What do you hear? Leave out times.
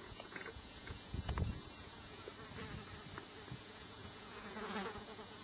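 Steady, high-pitched drone of insects in the bush.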